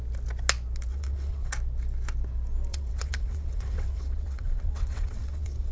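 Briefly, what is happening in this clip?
Metal pry tool working a plastic laptop screen bezel loose from its double-sided adhesive tape: many small sharp clicks and snaps.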